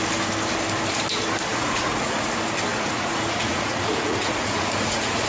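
A kachori deep-frying in hot oil, pressed under a wooden spatula: a steady sizzle with scattered crackles and one sharper crackle about a second in. The kachori has fully puffed up in the oil.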